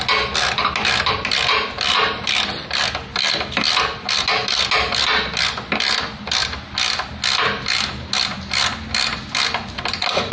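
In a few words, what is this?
ratchet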